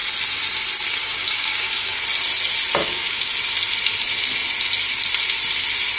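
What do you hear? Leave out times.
Floured pork chunks frying in hot olive oil in a stainless steel pot: a steady sizzle as more pieces are laid into the oil, with a couple of faint ticks.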